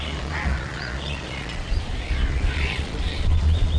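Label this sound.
birds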